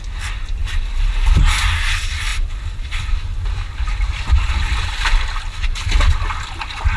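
Water sloshing and splashing as a person wades through a muddy pool, with a few thumps, the loudest about halfway through.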